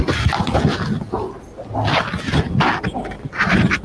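Rustling and scraping handling noise from a clip-on microphone being fitted to clothing, in irregular bursts.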